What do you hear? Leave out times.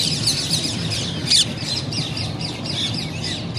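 Many birds chirping and calling at once in a dense, unbroken chatter, over a steady low rumble.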